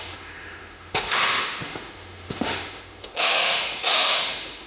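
Four or five sharp metallic clunks, each ringing briefly, the two loudest about half a second apart late on, as the vintage Kunming milling machine's switchgear is worked; a faint low hum comes and goes between them.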